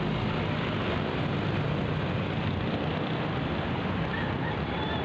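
Steady noise of road traffic passing on a wet road, with a low engine hum under it.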